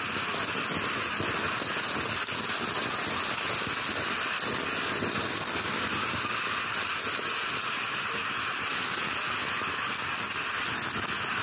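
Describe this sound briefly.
Meat sizzling in a wire grill basket over hot charcoal, a steady dense crackling with fine pops and clicks.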